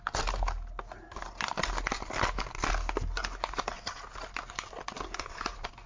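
Matchbox blister-card packaging being torn and crinkled open by hand, the plastic bubble and cardboard giving a continuous run of crackles and rips.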